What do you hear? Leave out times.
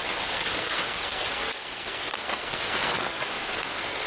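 Steady, even outdoor hiss.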